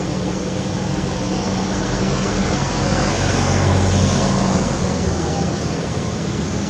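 Steady background hum and hiss of distant motor traffic, swelling a little about four seconds in.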